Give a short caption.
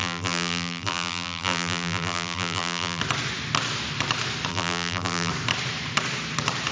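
Two basketballs dribbled at once on a hardwood gym floor.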